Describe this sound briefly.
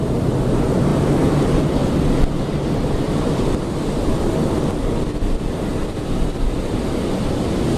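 Loud, steady rushing wind-like noise with a low rumble underneath.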